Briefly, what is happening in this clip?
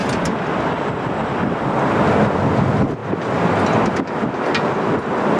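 Jet airliner on final approach passing low overhead.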